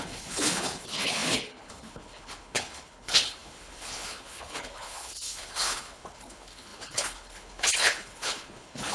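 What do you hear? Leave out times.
Unpacking noise.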